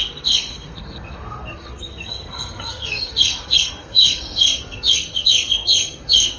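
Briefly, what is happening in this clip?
Baby chicks peeping.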